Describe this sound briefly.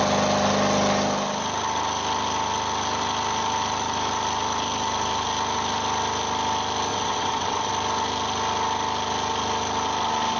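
Knee mill spindle running with an end mill taking a 4 mm deep cut through a metal block.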